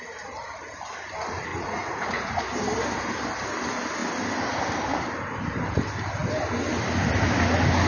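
City street ambience: a steady hiss of traffic and air, with a vehicle's low rumble growing louder toward the end as it approaches. A few short clicks stand out about one and a half, two and a half and six seconds in.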